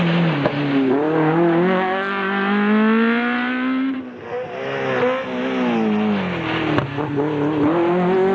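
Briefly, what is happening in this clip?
Peugeot 205 rally car engine revving hard at full throttle, its pitch climbing through each gear and dropping back several times as the driver shifts and brakes for corners.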